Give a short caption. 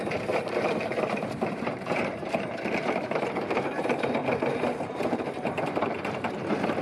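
Rocla electric reach truck driving, its electric drive motor whirring steadily while its hard wheels rattle over brick paving.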